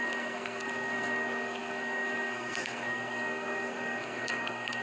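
A few faint, sharp clicks of a small screwdriver and parts against a plastic G-Shock watch case: a quick pair a little under three seconds in, and more near the end. Beneath them is a steady electrical hum.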